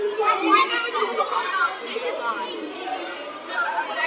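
Crowd chatter: many children and adults talking at once.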